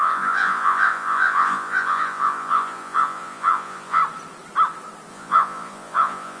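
Gulls calling: a series of harsh calls, quick and overlapping at first, then slowing to single calls about two a second before stopping near the end.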